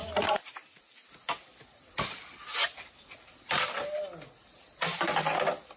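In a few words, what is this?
insects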